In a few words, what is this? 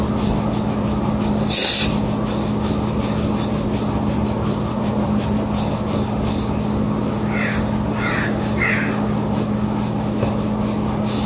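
breathing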